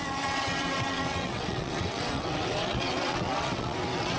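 Several large-scale radio-controlled off-road buggies racing, their small two-stroke petrol engines running together and revving up and down as they accelerate and brake through the corners.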